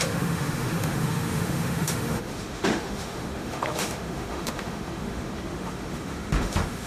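Meat, shrimp and vegetables sizzling on a hot griddle over a steady low hum. This stops abruptly, and then metal tongs click and knock against a wooden cutting board a few times, with a cluster of knocks and a dull thud near the end.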